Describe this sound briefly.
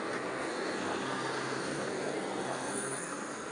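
Road traffic: a motor vehicle's engine running with steady road noise.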